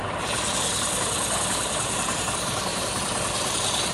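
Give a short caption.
Sandpaper held by hand against a large wooden disc spinning on a belt-driven electric lathe: a steady rasping hiss over the lathe's hum.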